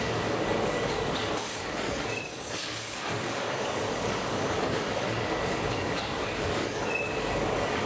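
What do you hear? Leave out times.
Steady running noise of an automatic bagging and palletising line: conveyor rollers and drive motors turning, with a faint steady whine over most of it.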